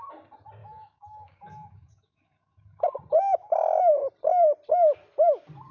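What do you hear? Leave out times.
Spotted dove cooing.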